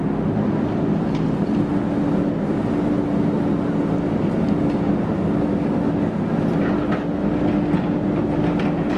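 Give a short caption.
JCB 3DX backhoe loader's diesel engine running steadily under load as the backhoe arm digs, its steady tone dropping out and returning several times. Occasional sharp clicks and knocks sound over it.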